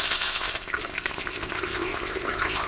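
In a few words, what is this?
stream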